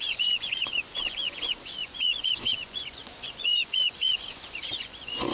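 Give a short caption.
Chickens calling in a coop: a quick run of many short, high peeps.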